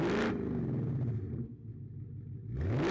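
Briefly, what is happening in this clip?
A 2024 Ford Mustang GT's 5.0L V8 through a MagnaFlow Competition Series cat-back exhaust with quad split rear exit, in normal mode.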